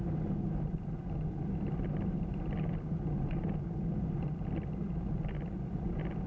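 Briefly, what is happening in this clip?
Steady cabin drone of a car cruising at about 50–55 mph, engine and road noise heard from inside, with a few faint short clicks scattered through.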